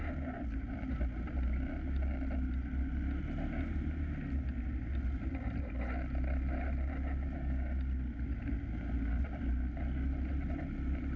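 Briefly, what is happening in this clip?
ATV engine running steadily under way on a dirt trail, heard close up from a camera mounted on the quad itself.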